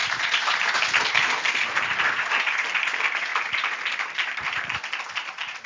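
Audience applauding, a dense patter of many hands clapping that thins out near the end into a few scattered claps.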